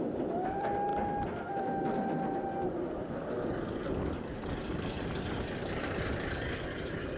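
A B&M wing coaster train climbing its chain lift hill, with a steady mechanical rumble and light clicking. A brief steady whine comes about half a second in. Near the end the train crests the top and wind noise on the microphone rises.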